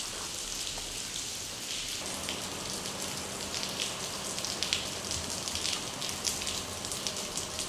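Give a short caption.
Steady rain pattering and dripping, a dense hiss with many small crackling drops, heard inside a large empty hall.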